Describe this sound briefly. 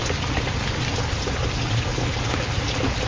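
Rain falling steadily, with water trickling and scattered sharper drops ticking.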